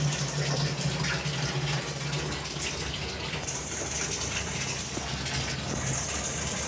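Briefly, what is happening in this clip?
Water running steadily from a tap.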